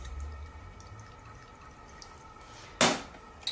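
Olive oil poured onto mashed sweet and white potato in a pan, faintly dripping, with a short knock about two and a half seconds in and a small click near the end.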